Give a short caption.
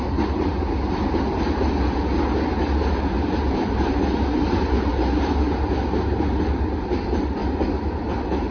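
Freight train of open-top wagons rolling past at speed: the wheels on the rails make a steady, loud rumble and clatter.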